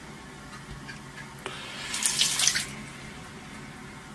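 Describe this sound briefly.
Thin stream of tap water running into a stainless steel sink, splashing into the soapy water covering a submerged telescope mirror.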